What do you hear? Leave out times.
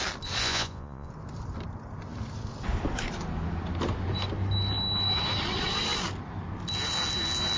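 DeWalt 20V cordless driver backing out the clamp bolts on a swamp cooler's blower motor mount.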